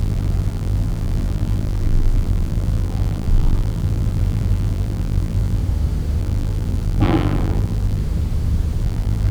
inner yard window, Piazza Cornelia Romana, Trieste, Italy - sunday night